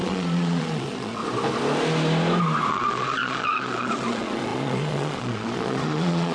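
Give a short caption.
A Toyota Starlet hatchback's small four-cylinder engine is driven hard through a gymkhana cone course, its note climbing and dropping again and again as the throttle goes on and off.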